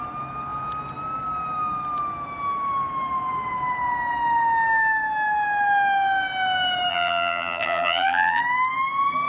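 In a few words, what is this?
siren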